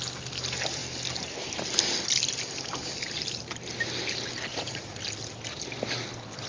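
Water trickling from the spout of a plastic watering can onto freshly sawn wooden boards, faint and steady.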